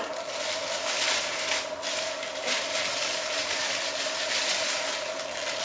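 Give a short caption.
Clear plastic bag crinkling and rustling as a camera lens is unwrapped from it.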